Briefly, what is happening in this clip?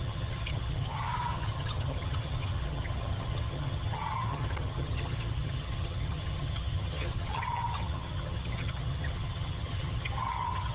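Forest ambience.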